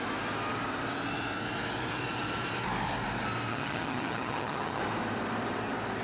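Heavy eight-wheeled truck's engine running steadily under load as it drives across a muddy track.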